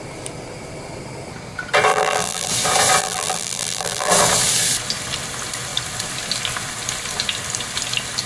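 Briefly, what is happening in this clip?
Bacon pieces and sliced garlic sizzling in oil in a frying pan while a wooden spoon stirs them, with scattered clicks and knocks of utensils.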